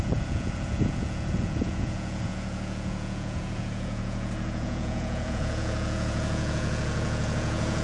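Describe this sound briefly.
Wheel loader's diesel engine running steadily while it powers a hydraulic concrete pan mixer.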